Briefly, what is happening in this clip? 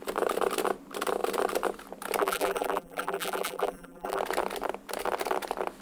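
Typing on a Norbatouch rπ keyboard with Topre-style rubber-dome switches (stock Novatouch domes, lubed sliders) under SA-profile keycaps.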